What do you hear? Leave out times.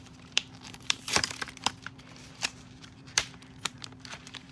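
Plastic and cardboard doll packaging crinkling and clicking as it is handled and staples are worked out of the doll's hair. There is a scatter of sharp clicks.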